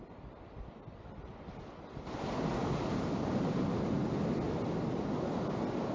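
Ocean surf: a wave breaks suddenly about two seconds in, and its wash stays loud for a few seconds before fading away, over a low rumble of wind on the microphone.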